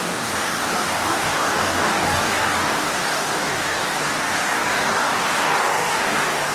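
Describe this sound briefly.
Steady rush of a waterfall plunging onto a mound of ice.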